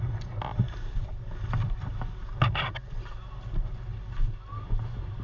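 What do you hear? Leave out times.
Airsoft guns firing: scattered sharp single shots.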